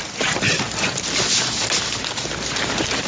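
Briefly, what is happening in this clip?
A horse's hooves pounding and scuffing the dirt of a corral as a rider works a lively, bucking horse.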